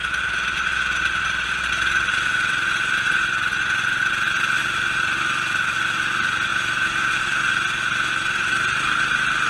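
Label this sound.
small engine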